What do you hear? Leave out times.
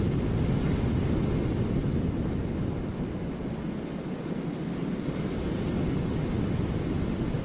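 Surf breaking and washing on a sandy beach.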